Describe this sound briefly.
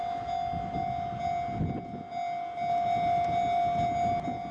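Japanese level-crossing alarm bell ringing steadily as a Kintetsu Minami Osaka Line train runs past.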